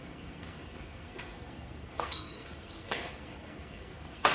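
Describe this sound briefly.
Badminton rackets hitting a shuttlecock during a rally.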